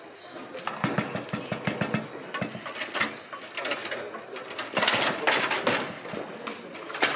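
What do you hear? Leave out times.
Bonzini table-football game in play: an irregular run of sharp clacks and knocks as the figures strike the ball, the ball hits the table's sides and the rods bump and rattle.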